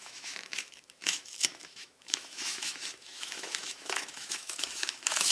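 Paper mailing wrapper being picked at and torn open by hand, crinkling and ripping in irregular bursts.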